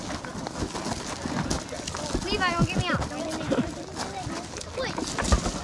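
A group of children shouting and calling out during a gaga ball game, with high-pitched yells about two and a half seconds in and near the end. Scattered short knocks and scuffs from the ball and feet run underneath.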